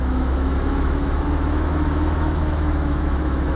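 Truck engine running steadily under way, heard from inside the cab as a deep, even drone.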